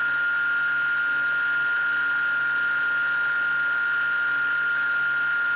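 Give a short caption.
Motor and propeller of an FPV radio-controlled plane running at steady cruise throttle, heard from the onboard camera: a steady high-pitched whine that holds one pitch, over a hiss of rushing air.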